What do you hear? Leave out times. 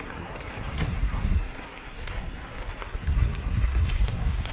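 Electric mountain bike rolling over a loose gravel track: the tyres crunch and small stones crackle and click. Wind buffets the microphone in gusts.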